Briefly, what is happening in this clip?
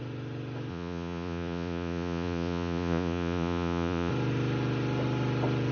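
Engine on a portable bandsaw sawmill running steadily at a constant speed, with a few sharp wooden knocks as sawn timbers are handled and set down.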